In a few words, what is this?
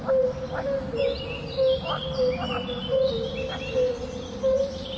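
birds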